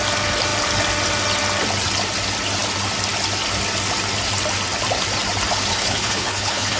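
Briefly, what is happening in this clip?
Steady running and trickling water from a koi pond's filter system over a low electrical hum.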